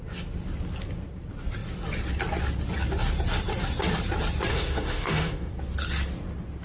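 Wire whisk stirring thick batter in a stainless steel bowl, with a wet slapping swish and irregular scrapes and clinks of the wires against the metal. A few sharper clinks come a little past the middle.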